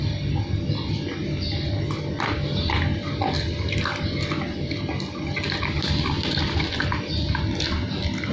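A Samoyed chewing a snack held between its front paws: irregular sharp clicks of teeth working on the treat.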